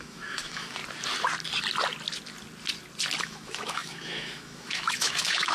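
Shallow water splashing and sloshing in short, irregular bursts as a person crouches and pushes a sluggish catfish through the shallows.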